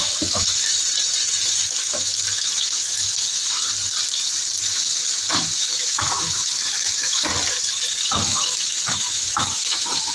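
Vegetables frying in oil in a nonstick pan, a steady sizzle, as carrot strips are dropped in among the bell pepper and onion. Scattered short clicks and taps sound against the pan, about one every second or two.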